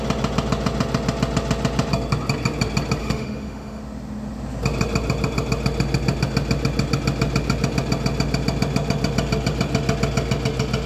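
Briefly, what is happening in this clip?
Hydraulic breaker on a Volvo EC210D excavator hammering rock: a fast, even train of blows over the steady drone of the excavator's diesel engine.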